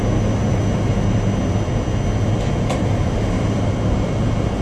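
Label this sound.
safety cabinet fan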